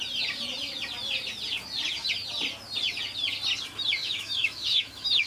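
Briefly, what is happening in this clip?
A flock of chicks peeping: a dense, continuous chorus of many short, high, falling chirps.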